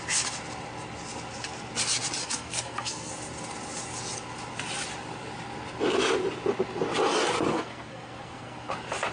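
Paper and cardboard rustling and rubbing from handling a CD's paper sleeve and a large photobook in its box: short scattered rustles, with the loudest stretch about five to seven seconds in.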